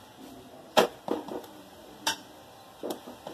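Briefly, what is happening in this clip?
Steel spatula pressing and turning a buckwheat-flour paratha on an iron tawa: about six faint, short taps and scrapes, irregularly spaced.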